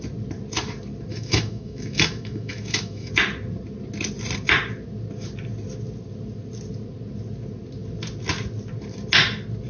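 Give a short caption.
Kitchen knife chopping walnuts on a wooden cutting board: irregular taps and crunches of the blade through the nuts, with a few sharper knocks on the board. A steady low hum runs underneath.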